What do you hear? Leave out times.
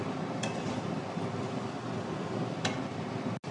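Steady low-pitched kitchen noise around a frying pan of potatoes and chickpeas, with a few faint clicks of a slotted spatula against the nonstick pan.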